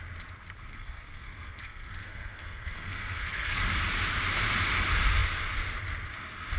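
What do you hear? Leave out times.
Mountain bike tyres rolling fast over a dirt and leaf-strewn trail, a hiss that rises and falls with speed, with wind rumbling on the helmet camera's microphone and a few knocks from bumps.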